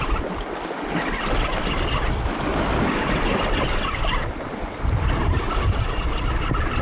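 Wind buffeting the microphone over the wash of the sea, with a spinning reel being wound in as a hooked fish is brought to shore.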